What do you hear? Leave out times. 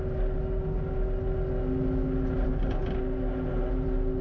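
Cat 289D3 skid steer's diesel engine running hard inside the cab, with a steady hydraulic whine and a lower tone that rises and falls as the machine drives and pushes dirt with its bucket.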